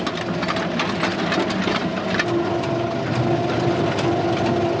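Bucket-chain excavator running: its chain of steel buckets clanks and rattles continuously as it scrapes clay, over a steady machine hum.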